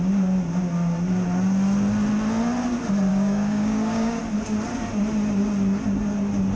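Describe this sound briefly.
Vauxhall/Opel 2.5-litre XE four-cylinder race engine driven hard, heard from inside the rallycross Corsa's cabin. Its note climbs and drops again and again.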